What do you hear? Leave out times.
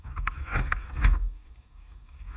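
A snowboard sliding through deep powder snow.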